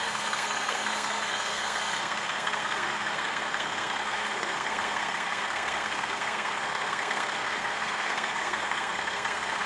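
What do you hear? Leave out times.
JNR KiHa 40 diesel railcar's engine idling steadily at the station, a constant hum with a slow low throb.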